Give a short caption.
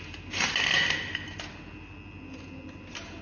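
Glass pipettes and a stainless-steel pipette canister clinking as a pipette is drawn out and test tubes are handled: a handful of sharp clinks with brief ringing.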